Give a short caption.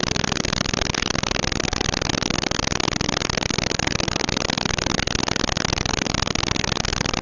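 Steady loud hiss of static noise that masks the whole soundtrack, with no distinct events; the recording's audio is defective.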